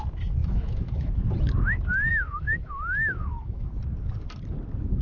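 A person whistling a short wavering tune: one rising-and-falling note at the start, then after a pause a quick run of three or four up-and-down notes. Low wind rumble on the microphone runs underneath.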